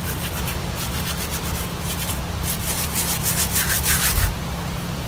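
Wide bristle brush scrubbing varnish onto a canvas oil painting: quick, repeated scratchy back-and-forth strokes, with a short pause near the end.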